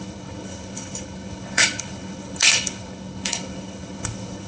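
Three sharp snaps of trading cards being flicked and handled, a little under a second apart, the middle one loudest, with a few faint ticks of cards between them.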